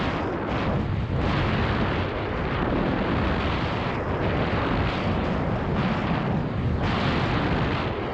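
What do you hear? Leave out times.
Loud, continuous wind rumble buffeting a helmet-mounted camera's microphone at downhill mountain-bike speed, mixed with the bike's tyres rolling over a packed dirt trail. It dips briefly a couple of times.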